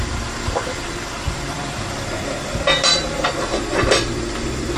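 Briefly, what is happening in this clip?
Cookware clatter: a wooden spoon knocks against a pot during stirring.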